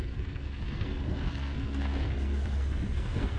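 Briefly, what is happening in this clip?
Wind buffeting the microphone of a mountain bike's chest camera during a fast downhill ride on a gravel trail. Under a constant low rumble come many small clatters from the tyres on loose stones and from the bike rattling over the rough surface.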